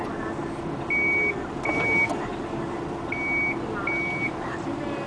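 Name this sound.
back-up alarm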